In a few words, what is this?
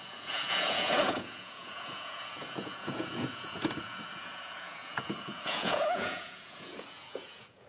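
impact wrench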